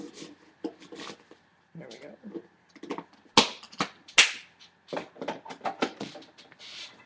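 Wet wipes being tugged free of their dispenser and handled: rustling and a string of sharp plastic clicks, the two loudest about three and four seconds in.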